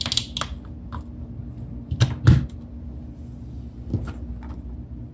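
Light plastic clicks and knocks as the heating pad's plug is pushed into the wall socket and its temperature controller is handled: a quick cluster of clicks at the start, one sharper knock about two and a half seconds in, and a couple more clicks near the end.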